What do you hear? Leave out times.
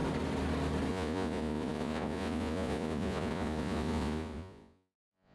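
Motorboat engine running steadily under way.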